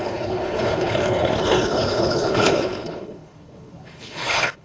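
Drill boring into the head of a rusted steel bolt, a faint steady whir with a couple of sharp clicks that dies away about three seconds in. A short scrape follows near the end.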